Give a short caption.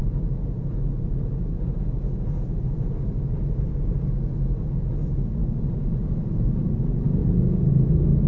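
Low, steady rumble heard from inside a car's cabin while the car sits at a red light, with traffic crossing the intersection.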